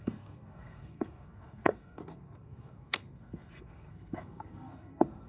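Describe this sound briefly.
Irregular light clicks and knocks from hands and utensils working dough at a kitchen counter, about a dozen in all.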